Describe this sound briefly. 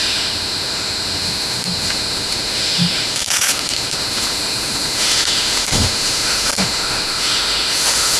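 Steady high-pitched insect chorus, with scattered sharp snaps and rustles throughout.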